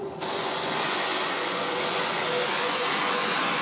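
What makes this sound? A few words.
MIG welder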